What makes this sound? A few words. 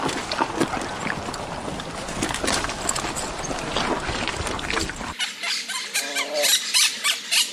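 bird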